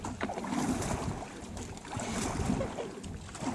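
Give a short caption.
Two single-bladed wooden paddles dipping and pulling through river water from a wooden boat.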